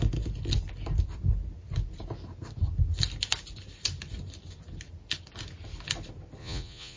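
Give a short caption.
Origami paper being folded and creased by hand: irregular rustling, crinkling and small clicks as the sheets are pressed flat and tucked, with scattered low thumps.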